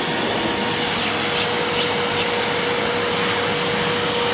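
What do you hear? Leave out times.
Eureka NEU180B Power Speed upright vacuum running steadily through its hose and stair tool, sucking ground-in dust and dirt out of carpeted stairs. The motor holds an even rush with a steady high whine over it.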